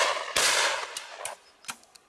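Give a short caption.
Shotguns firing at clay targets in quick succession.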